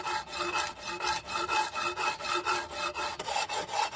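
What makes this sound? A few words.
metal file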